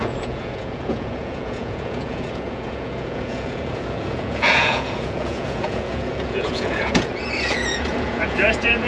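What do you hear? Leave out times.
A semi truck's diesel engine idling steadily, heard from inside the cab.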